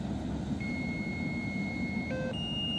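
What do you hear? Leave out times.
Steady rush of a fire hose spraying water onto a burning SUV over the drone of a fire engine and its pump.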